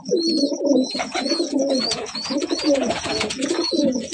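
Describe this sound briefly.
Domestic pigeons cooing, several overlapping coos in the loft.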